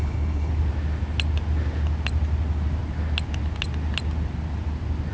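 Woodland ambience: a steady low rumble with a scatter of sharp, high tick calls from a small bird, about seven of them between one and a half and four and a half seconds in.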